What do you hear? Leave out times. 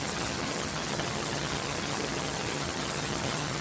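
Vinnufossen waterfall's white water rushing down rocky cascades.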